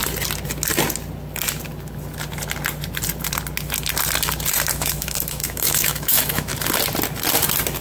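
Foil Pokémon booster pack wrapper being torn open and crinkled in the hands, a dense run of sharp crackles that dies away near the end.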